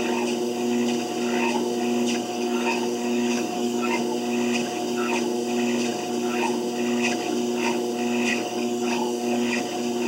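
Treadmill in use: the drive motor hums with a steady tone while walking footsteps land on the belt in an even rhythm, roughly two steps a second.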